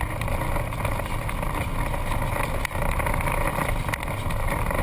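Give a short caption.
Off-road vehicle's engine running steadily as it drives over sandy dirt trails, heard from a hood-mounted camera, with a few light knocks along the way.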